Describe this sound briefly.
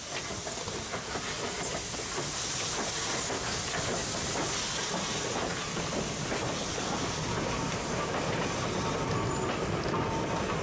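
Steam hissing steadily from the A1X 'Terrier' tank locomotive.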